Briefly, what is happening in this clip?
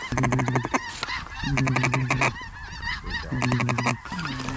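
Loud, low, nasal duck quacking in strings.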